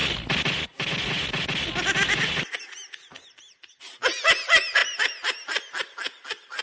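Laughter in quick repeated bursts, about four a second, through the second half. It follows a dense noisy stretch that cuts off abruptly about two and a half seconds in.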